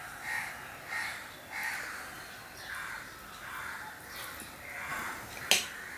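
Crows cawing repeatedly, a short call about every half second to second. A single sharp click sounds about five seconds in.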